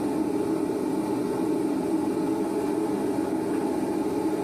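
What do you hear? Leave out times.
Homemade three-burner propane forge running steadily at full fire: the burners make a continuous, loud rushing noise.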